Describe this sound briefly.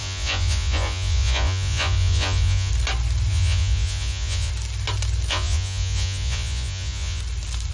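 Rice and vegetables sizzling on a steel flat-top griddle over a steady low rumble.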